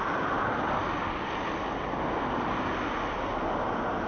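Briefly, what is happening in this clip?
Distant vehicle noise.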